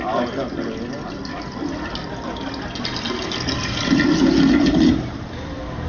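Water spraying and splashing from a stage water effect, with crowd voices over it and a louder swell of voices about four seconds in.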